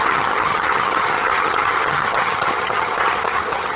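Audience applause in a hall, many hands clapping, thinning out near the end so that single claps stand out.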